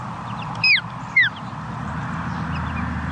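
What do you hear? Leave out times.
A group of young chicks peeping continuously with short falling chirps.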